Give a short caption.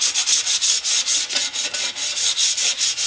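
Sandpaper rubbed by hand back and forth over a bare metal bicycle frame tube in quick, even strokes. The frame is being sanded smooth after its paint was stripped, ready for epoxy primer.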